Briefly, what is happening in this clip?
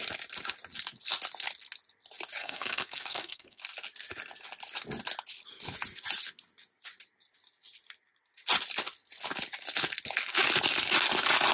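A trading card booster pack's wrapper being torn open and crinkled by hand, in two spells of tearing and rustling with a short pause between.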